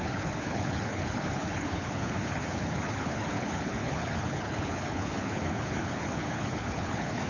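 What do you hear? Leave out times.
Water pouring through the open spillway gates of the Sardar Sarovar Dam, a loud, steady rushing noise, heaviest in the low end.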